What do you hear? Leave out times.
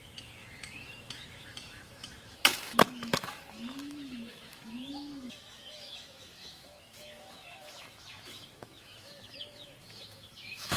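Birds chirping and calling.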